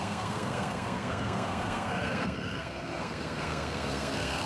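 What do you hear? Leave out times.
Several vintage two-stroke mopeds riding past one after another, engines buzzing.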